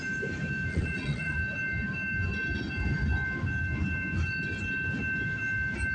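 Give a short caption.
Freight train cars rolling steadily past, a continuous rumble of wheels on rails with steady high-pitched squealing tones over it.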